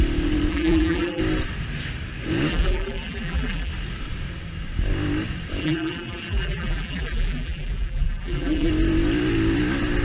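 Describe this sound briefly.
2019 KTM 350 EXC-F's single-cylinder four-stroke engine, stock exhaust, revving up and dropping off again and again as the dirt bike is ridden around the track, its pitch climbing and falling each time.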